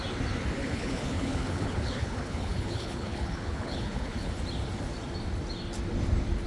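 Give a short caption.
Outdoor city street noise: a steady rumble of passing traffic.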